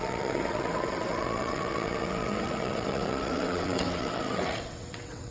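Sharp HMV knee mill's spindle head running at low speed in low gear, a steady machine hum with a faint whine that slowly rises in pitch. There is a sharp click about three and a half seconds in, and the running noise drops away about four and a half seconds in as the spindle stops.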